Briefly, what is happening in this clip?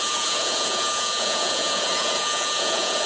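CNC router spindle running with a steady whine while its bit cuts and engraves MDF, over an even hiss of the cutting.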